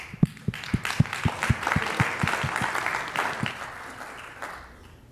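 Audience applauding, with one person's claps close to the microphone standing out at about four a second. The applause fades away near the end.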